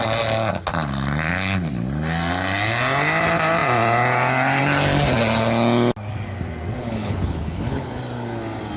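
Rally car engine revving hard, its pitch climbing and dropping again and again with throttle and gear changes. About six seconds in it cuts off abruptly and a quieter car engine takes over.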